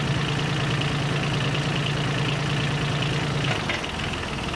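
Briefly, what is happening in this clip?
Kubota B8200 compact tractor's three-cylinder diesel engine running while the tractor is driven, its note rising and falling with the throttle in the first part.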